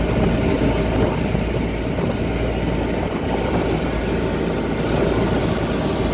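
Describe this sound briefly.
Small motorboat under way: its engine running steadily under the sound of water rushing and splashing along the hull.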